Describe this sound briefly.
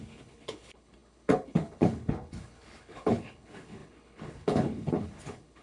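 A sheet of 5/8" drywall scraping and bumping against the ceiling framing and the sheet already hung as it is lifted overhead and pushed into position.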